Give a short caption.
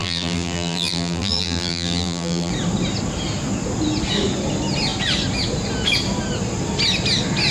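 Birds chirping in a busy, continuous stream of short, quick high chirps.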